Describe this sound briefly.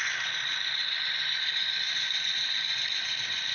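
Model train freight cars rolling past on the track: a steady high whir and squeal of small wheels on rails with a light rattle, slowly getting quieter.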